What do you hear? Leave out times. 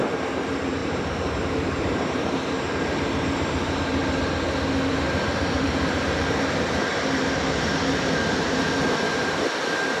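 Amtrak GE Genesis diesel-electric locomotives idling: a loud, steady engine drone with a high whine held on a few steady pitches.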